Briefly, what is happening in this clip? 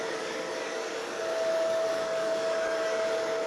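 Shark Rotator NV752 upright vacuum running on its thick-carpet setting while it is pushed over a thick rug: a steady motor whine with two held tones over a rushing hiss of suction. The suction is strong enough to pull the vacuum along on its own.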